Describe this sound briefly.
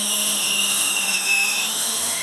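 BURI-Racer radio-controlled cars lapping a track, their motors whining and sweeping up and down in pitch as they accelerate, brake and pass, several at once.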